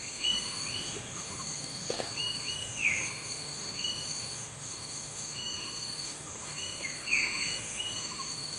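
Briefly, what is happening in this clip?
Forest ambience: insects shrilling in a steady chorus of evenly repeated pulses, with birds giving many short falling chirps. A few sharp knocks stand out a handful of times.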